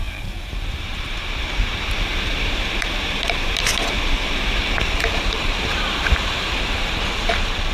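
Steady low rumble and hiss of background noise with scattered sharp clicks and knocks, the loudest about three seconds in.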